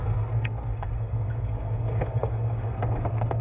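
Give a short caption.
Bicycle rolling over a brick-paved street, heard through a handlebar-mounted camera: a steady low rumble with frequent small clicks and rattles from the bumpy pavers.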